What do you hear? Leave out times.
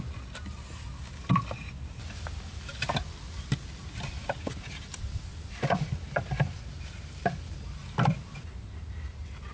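Irregular knocks and thuds of wood being struck or handled, about fourteen at uneven intervals, each with a deep thump under a sharp click.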